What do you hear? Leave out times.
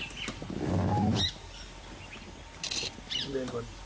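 Wild birds chirping.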